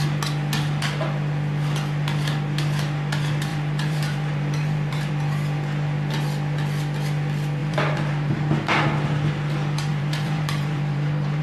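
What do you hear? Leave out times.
Steel spatulas chopping and scraping ice cream base on the steel plate of a rolled-ice-cream cold plate, a busy run of sharp metal taps and scrapes with a few louder knocks. Under it runs a steady low hum.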